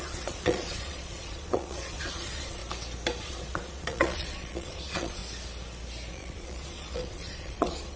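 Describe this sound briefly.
Mutton sizzling in oil in a karahi as a cup of yogurt is stirred in with a wooden spatula.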